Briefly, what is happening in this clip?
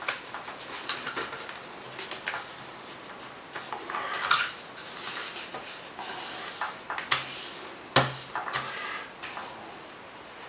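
Sheet of paper being folded by hand: irregular faint rustling as fingers rub along the folds to press the creases flat, with a few sharp crinkles.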